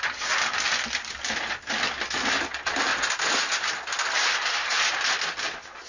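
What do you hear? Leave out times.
Aluminium foil crinkling and rustling as it is pulled from the roll and pressed and folded around a whole turkey. The crinkling is loud and irregular.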